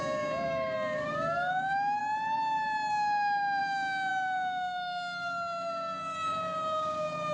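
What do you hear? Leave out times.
Fire truck sirens wailing.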